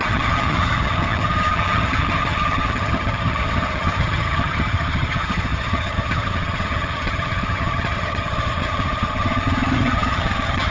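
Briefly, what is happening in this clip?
KTM 400 EXC enduro motorcycle's single-cylinder four-stroke engine running while riding a rutted, muddy track, with scattered knocks and clatter from the rough ground.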